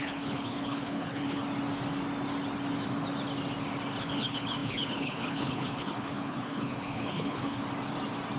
Olsztyn, Polska - Track lake - land side
Polska, European Union, 13 April 2013